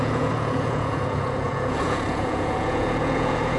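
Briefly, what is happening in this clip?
ATV engine running steadily while riding along a dirt trail, its note rising and falling with the throttle.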